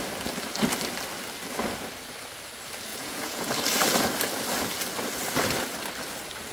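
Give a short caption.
Large palm fronds rustling and scraping in irregular bursts as they are handled and laid onto a hut roof for thatch, with an occasional sharp knock.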